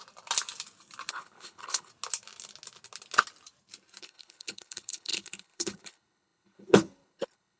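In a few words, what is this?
plastic packaging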